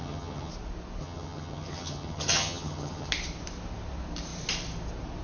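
Highlighter pen dragged across paper in a few short scratchy strokes, the loudest about two and a half and four and a half seconds in, over a steady low hum.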